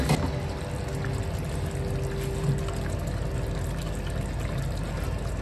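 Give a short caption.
Stew simmering in a large pan on an electric hotplate, a soft, steady bubbling.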